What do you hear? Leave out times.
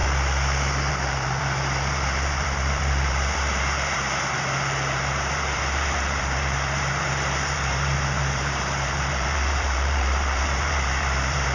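Turboprop engines of a Lockheed C-130 Hercules running on the ground, a steady loud low drone with a hiss over it, while cars and motorbikes pass close by.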